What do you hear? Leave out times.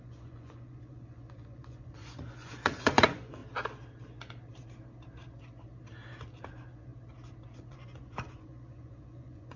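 A few scattered handling knocks and clicks over a low hum.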